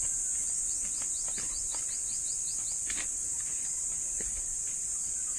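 Steady, high-pitched insect chorus, with a bird giving a quick run of short falling chirps, about five a second, from about half a second in. Soft footsteps on a dirt path underneath.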